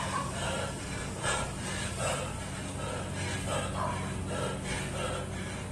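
A man breathing hard and fast from exertion during goblet squats with a heavy dumbbell, late in a long workout: short forceful breaths repeating under a second apart, the loudest right at the start as he lifts the weight.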